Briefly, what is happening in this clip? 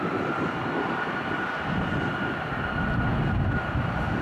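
Distant jet engines of a rear-engined airliner on the runway, a steady high whine. Wind gusts buffet the microphone underneath it.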